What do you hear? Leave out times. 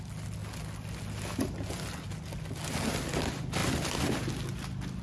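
Clear plastic bag crinkling and rustling as it is pulled off a Rupes dual-action polisher, with a few short knocks of the tool and packaging.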